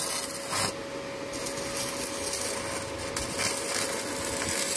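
Stick-welding arc crackling and sizzling steadily on a steel exhaust pipe, with several louder spurts of crackle.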